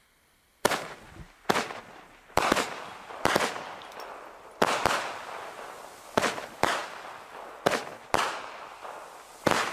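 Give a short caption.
Schuurmans Power Block fireworks cake firing.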